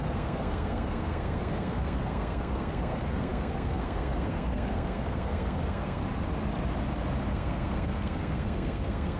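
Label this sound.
flowing water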